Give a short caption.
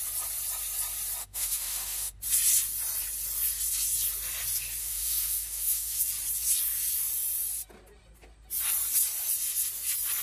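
Compressed-air spray gun hissing in long blasts as it sprays a cleaning mist over an excavator swing motor housing, breaking off briefly several times as the trigger is released.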